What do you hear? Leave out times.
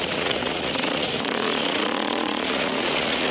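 Off-road motorcycle engine running hard at racing speed, its pitch rising and falling over and over as the rider opens and closes the throttle through the bends, with a constant rushing hiss over it.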